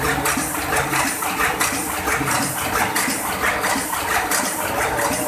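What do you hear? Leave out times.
Heidelberg GTO sheet-fed offset press running while it prints. Its sheet feed and delivery make a steady, rhythmic clatter over the hum of its drive.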